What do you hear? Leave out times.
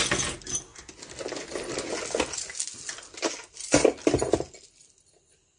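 Costume jewelry (metal bangles, chains and beaded necklaces) clinking and rattling as it is handled and slid across a table.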